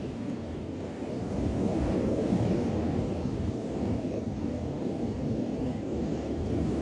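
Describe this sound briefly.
Ocean waves washing onto a sandy beach.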